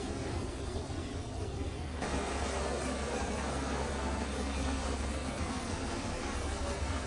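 MD-520MG light helicopter flying low past: steady rotor and engine noise. About two seconds in, the sound abruptly jumps to a fuller, slightly louder noise at an edit.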